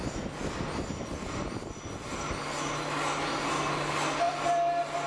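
Shaking table running a sweep vibration test, with a steady low hum and continuous rattling rumble as a 900 kg server rack rocks on seismic isolation feet. A brief squeal rises out of it about four seconds in, when the noise is loudest.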